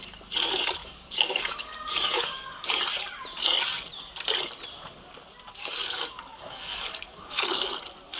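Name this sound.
milk squirt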